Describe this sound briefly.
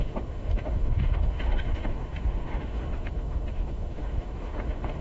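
A pack of African wild dogs splashing and jostling in a shallow muddy pool, with short scattered splashes and scuffles and a few high chirps, over a steady low rumble.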